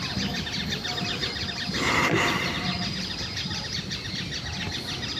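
Field ambience: insects chirping in a fast, even rhythm with a held high tone, and birds calling. About two seconds in, a brief swell of noise ends in a sharp knock.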